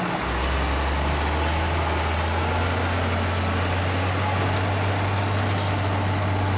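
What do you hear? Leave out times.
Crawler bulldozer's diesel engine working steadily under load as it pushes soil.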